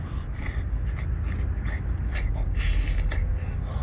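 Close-up eating sounds: wet smacking, sucking and breathing as a man bites into and chews a large piece of cooked sea snail meat. Irregular short clicks and slurps sound over a steady low rumble.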